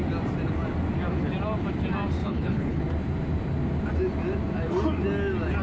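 MBTA Green Line light-rail car running: a steady low rumble of the train in motion, with passengers chattering over it.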